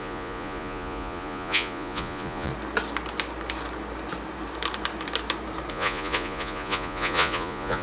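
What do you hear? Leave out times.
Anti-static bag crinkling and crackling as hands work a circuit board loose in a small cardboard box.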